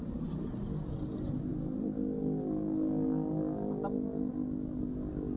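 Road traffic: a motor vehicle passing close by, its steady engine note growing louder toward the middle and then easing off.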